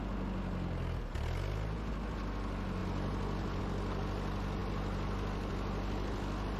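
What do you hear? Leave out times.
Ford 8N tractor's four-cylinder flathead gasoline engine running just after start-up while pulling a V-shaped potato plow along a furrow.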